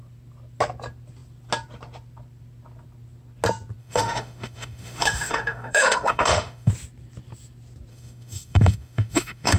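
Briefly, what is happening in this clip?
Fidget spinner's metal tin being handled: scattered metallic clicks, clinks and knocks, bunched into several short clattering spells, as the tin and lid are worked and the spinner rattles against the metal.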